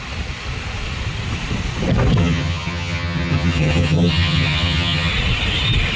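Vehicle and road noise with wind buffeting the microphone while moving across a bridge, rising in two louder swells about one and a half and three and a half seconds in.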